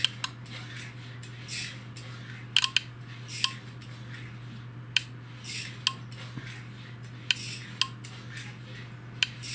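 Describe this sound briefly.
Relays of a Teplocom ST-400 voltage stabilizer clicking irregularly, in single clicks and quick clusters of two or three, as they switch transformer taps while the input voltage is swept up and down with a variable autotransformer. A steady low hum runs underneath.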